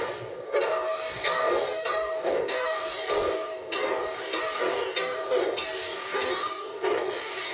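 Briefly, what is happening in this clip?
G-scale model of a Union Pacific 4000-class Big Boy steam locomotive running with its onboard sound.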